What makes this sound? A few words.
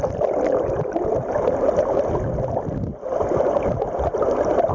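river water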